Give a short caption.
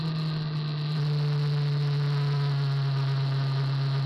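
Motorcycle engine running at road speed under way.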